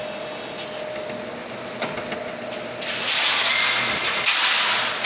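Claw crane machine running: a steady hum with a few sharp clicks, then a loud rushing noise about three seconds in that lasts about two seconds.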